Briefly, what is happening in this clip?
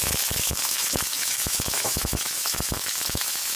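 Spring onion, sweet pepper and cayenne pepper frying in hot vegetable oil in a pot.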